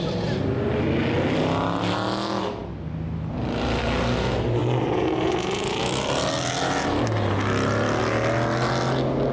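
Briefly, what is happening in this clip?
Car engines accelerating and revving as a group of cars pulls out onto the road, the engine pitch climbing and dropping through gear changes.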